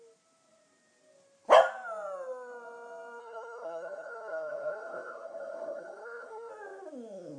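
Cocker spaniel howling: a short faint whine, then about two seconds in a sharp-starting howl held at a steady pitch for several seconds, wavering and sliding down in pitch as it ends.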